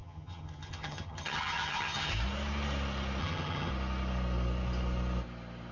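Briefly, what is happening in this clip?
A car engine starting: a few clicks and knocks.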